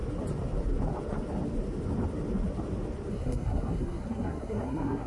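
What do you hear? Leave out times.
Low rumble of idling vehicles beside a stationary passenger train, with faint voices.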